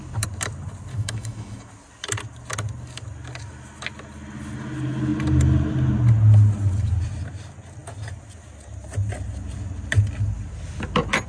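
Scattered metal clicks and clinks from a wrench working the 10 mm nut on a car battery's positive terminal clamp and the cable coming off the post, with a quick cluster of clicks near the end. A low rumble underneath swells about five seconds in.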